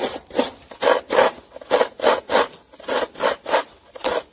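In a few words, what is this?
coconut grater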